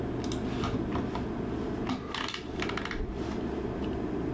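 Scattered clicks from a computer mouse and keyboard, with a quick run of clicks about two to three seconds in, over a steady low background hum.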